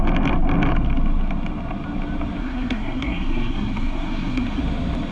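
Glider cockpit noise at speed: a steady low rumble with airflow noise and frequent rattling clicks from the airframe, loudest in the first second. A faint beeping tone climbs in pitch from about two seconds in.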